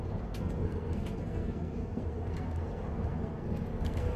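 Bus interior heard from on board: the diesel engine's steady drone, with a few short clicks and rattles.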